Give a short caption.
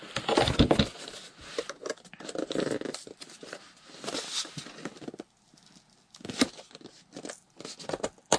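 Cardboard and clear plastic doll packaging being handled and torn open, with tearing and crinkling in several spells.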